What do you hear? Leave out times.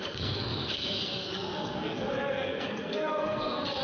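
Basketballs bouncing on a hardwood gym floor, with players' voices in the background of a large gym hall.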